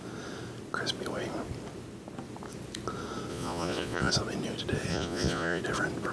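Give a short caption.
Soft whispering close to the microphone, with sharp mouth clicks and lip smacks between the words.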